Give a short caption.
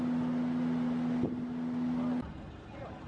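A boat's engine drones steadily.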